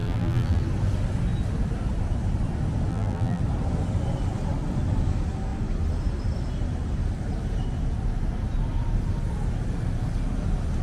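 Steady road traffic on a busy city street: a continuous low rumble of passing vehicles with no single event standing out.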